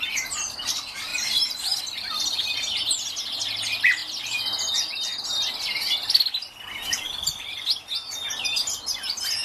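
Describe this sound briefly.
European bee-eaters calling: steady overlapping twittering.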